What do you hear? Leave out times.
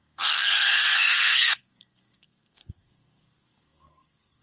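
Eaglet calling.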